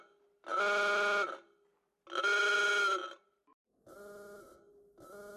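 Truck horn sounding three blasts of about half a second to a second each, the pitch sagging slightly as each one ends. About three and a half seconds in, a much quieter, lo-fi altered copy of the horn sounds twice.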